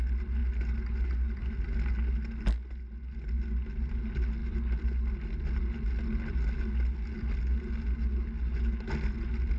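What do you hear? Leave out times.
Wind buffeting the microphone of a handbike-mounted camera together with tyre and road noise on asphalt, a loud, steady rumble.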